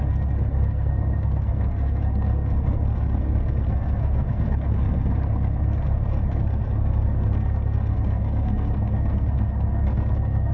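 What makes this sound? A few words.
light aircraft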